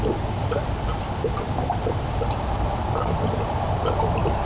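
Diesel pouring from a plastic fuel can's flexible spout into a cast iron skillet, with small irregular gurgles and drips over a steady low background.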